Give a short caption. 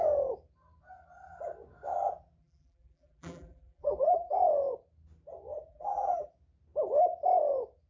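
Spotted dove cooing over and over, the kind of decoy dove's call used to get newly caught wild doves to start cooing.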